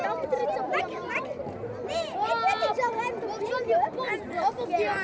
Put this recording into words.
Boy scouts playing on the wide main square of the town, a local market and Peruvian people selling rubbish.